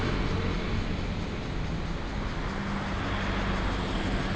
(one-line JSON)
{"title": "竹21鄉道, Guanxi Township, Hsinchu County - Under the high-speed high road", "date": "2017-09-12 12:35:00", "description": "Under the high-speed high road, Traffic sound, Cicadas, Bird call, Binaural recordings, Sony PCM D100+ Soundman OKM II", "latitude": "24.79", "longitude": "121.12", "altitude": "141", "timezone": "Asia/Taipei"}